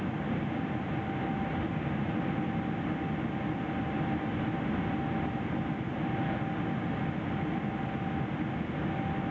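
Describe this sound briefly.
Steady cabin noise of a Boeing 777-300ER at cruise altitude: the even rush of airflow and its GE90-115B turbofan engines, with a thin steady whine above it.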